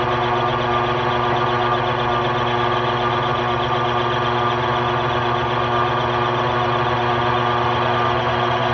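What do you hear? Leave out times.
Grizzly 7x14 mini metal lathe running steadily under power, its motor and gears giving an even hum with several fixed tones.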